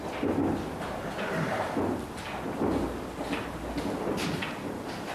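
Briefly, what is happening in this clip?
Background chatter and scattered knocks echoing around a large indoor cricket net hall.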